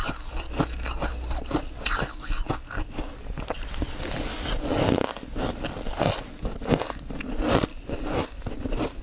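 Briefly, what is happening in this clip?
Freezer frost ice being bitten and chewed in a steady stream of crisp crunches, with a metal spoon scraping through the frost.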